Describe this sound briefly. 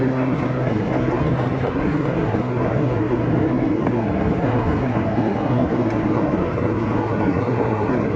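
Gillig Phantom transit bus's Cummins ISL diesel engine running at a steady note, a loud low hum with a constant rumble and no revving or gear changes.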